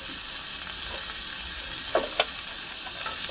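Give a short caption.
Vegetables frying in hot oil in a stainless-steel kadai: a steady sizzle, with occasional clicks of a spoon against the metal pan.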